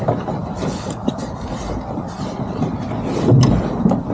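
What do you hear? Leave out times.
Steady road rumble inside a moving car, with irregular clicks and knocks.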